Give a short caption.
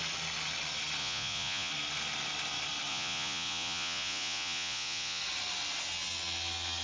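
Angle grinder working steel under load: a steady, loud abrasive hiss, with the motor's pitch wavering as it is pressed into the metal.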